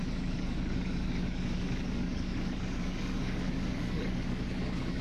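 Vehicle engine idling steadily, heard from inside the cab. Near the end comes one sharp crack, the PCP air rifle being fired.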